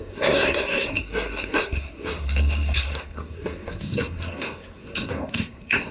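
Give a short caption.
Close-up eating sounds: red lentil dal being mixed into rice by hand, with chewing and mouth clicks in irregular short bursts.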